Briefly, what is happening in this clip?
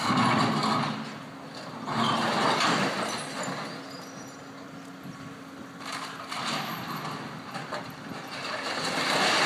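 Excavator demolishing a brick building: a steady engine drone under repeated bouts of rumbling and scraping as masonry is torn down and falls.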